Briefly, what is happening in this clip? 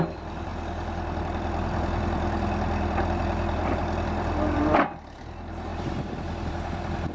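Case 580C backhoe's four-cylinder diesel engine running, with a few sharp knocks.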